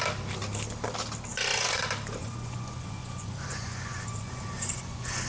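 Self-retracting hose reel clicking as the suction hose is pulled off it, in two short spells about two seconds apart.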